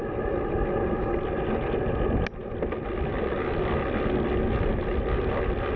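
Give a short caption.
Steady riding noise from a moving recumbent cycle.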